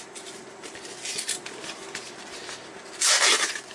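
Paper packaging being torn off a clear plastic box: scattered rustling and scraping, with one loud rip about three seconds in.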